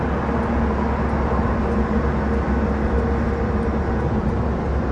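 A 1952 Ford Crestline Sunliner convertible under way with the top down: steady road and wind noise with a low rumble, its flathead V8 running smooth and quiet underneath.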